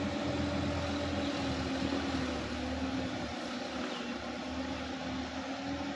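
Sonalika DI-50 RX tractor's diesel engine running steadily as the tractor drives away through shallow floodwater, its sound slowly fading.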